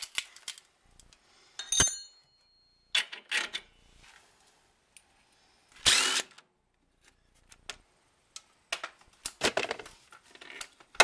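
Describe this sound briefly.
Hand tools on the rear strut's lower mounting bolt: scattered metal clinks, knocks and scrapes.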